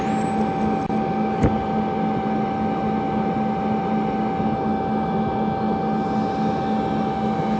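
TIG welding arc running steadily during a fill pass on a chrome-moly pipe joint: a steady buzzing hum with a constant high whine over it. A single sharp click comes a little under one and a half seconds in.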